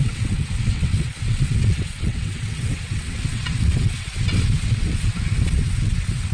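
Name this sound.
frying food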